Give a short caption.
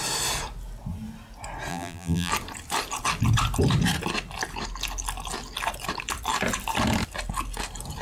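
Close-miked wet chewing and slurping of spicy stir-fried instant noodles, with many small clicks and smacks.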